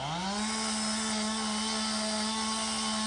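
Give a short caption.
Two-stroke chainsaw cutting into the trunk of a large cottonwood tree.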